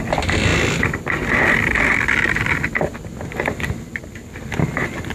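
Metal YKK zip on a Red Wing leather long wallet being pulled open by hand: a rasping run of tiny clicks for about three seconds, loudest in its second half, then a few scattered light clicks.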